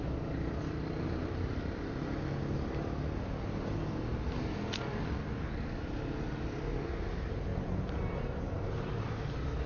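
Steady low rumble with rubbing and rustling as a body-worn camera presses against a cotton sweatshirt during a pat-down search, with one short sharp sound about halfway through.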